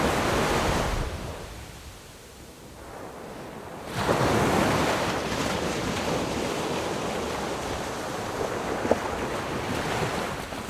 嵵裡沙灘, Magong City - Sound of the waves
At the beach, Windy, Sound of the waves
Zoom H6+Rode NT4